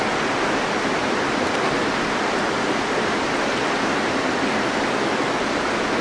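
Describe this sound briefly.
Steady rush of river water running over a rocky riffle.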